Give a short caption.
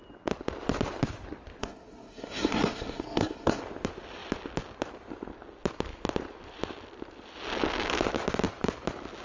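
Many fireworks rockets and firecrackers going off: sharp bangs at irregular intervals.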